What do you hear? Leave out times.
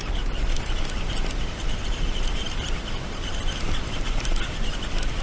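Wind rumbling on the camera microphone over a steady high-pitched chorus of calling animals, starting just after a moment of dead silence.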